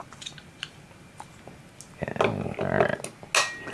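Plastic battery packs being handled and snapped onto the battery plates of small wireless video transmitter units. There are faint ticks and fumbling, then one sharp click near the end as a battery locks into place.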